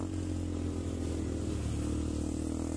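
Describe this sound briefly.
Quad bike (ATV) engines running steadily as the ATVs ride along a rough dirt trail.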